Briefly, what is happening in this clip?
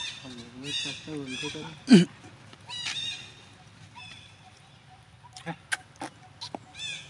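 Baby monkey crying in short high-pitched calls that bend up and down.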